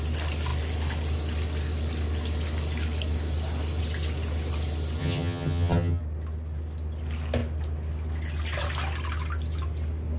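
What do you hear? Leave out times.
Tap water running into a stainless steel bowl of red spinach leaves.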